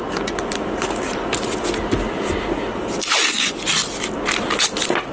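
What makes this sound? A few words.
masking tape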